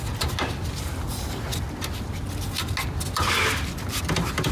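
Handling noise: a few sharp clicks and taps from a T-handle Allen wrench and the intake's bracket being worked by gloved hands, the loudest about three and a half seconds in, followed by a brief rustle.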